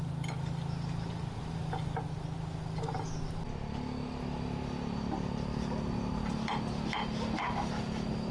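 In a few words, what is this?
clinking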